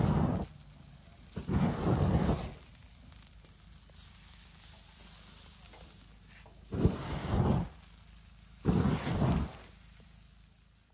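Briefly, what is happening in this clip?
Barg kebab grilling over a charcoal fire, crackling and sizzling steadily.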